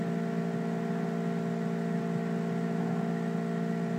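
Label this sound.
electrical hum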